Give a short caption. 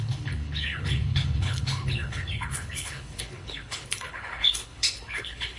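A pet bird chirping and squawking over and over.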